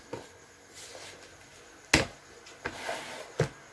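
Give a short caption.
Hardcover journal and paper being handled on a desk.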